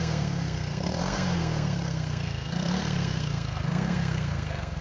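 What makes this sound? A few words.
scooter exhaust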